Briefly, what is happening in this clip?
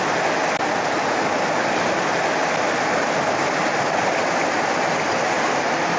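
Swollen, muddy river after rain, rushing fast over rocks: a steady rush of water.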